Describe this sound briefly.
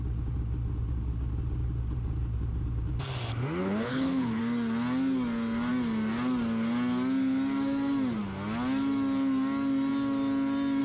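Two-stroke mountain snowmobile engine running low.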